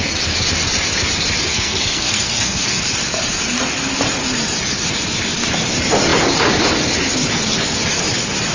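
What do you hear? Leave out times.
Sandpaper rubbed by hand over wet automotive clear coat, a steady hiss as it flattens a ridge of failed clear coat on the fender.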